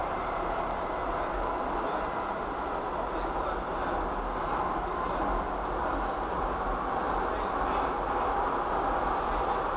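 Interior running noise of a Docklands Light Railway B07 Stock car in motion: a steady rumble and rush of wheels on rail, growing slightly louder toward the end.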